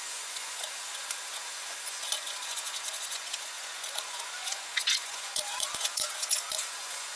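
Ratchet wrench working on the main-cap bolts of an engine block: scattered light metallic ticks, then a quick run of about five sharp clicks in the last third.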